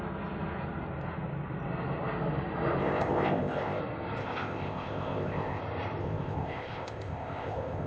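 A steady engine rumble that swells a little about two and a half seconds in, with a few faint clicks over it.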